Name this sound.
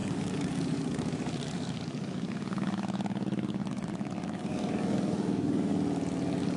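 motorcycle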